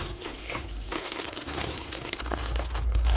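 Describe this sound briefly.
Clear plastic packaging crinkling as wrapped items are handled.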